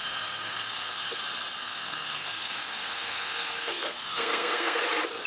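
Cordless drill with a hole saw running briefly about three and a half seconds in, cutting a hole through the top of a foam-filled fiberglass stringer, over a steady background hiss.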